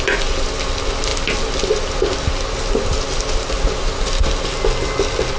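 Sliced garlic, ginger and cumin seeds frying in a little oil in a steel kadai: a soft, even sizzle with scattered scrapes and taps of a wooden spatula stirring them.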